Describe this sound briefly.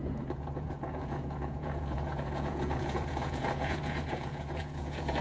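Boar-bristle shaving brush whisking and swirling Williams mug soap lather in a mug, a soft continuous wet scratching and patter as dense lather is built up, with a couple of light knocks of the brush against the mug.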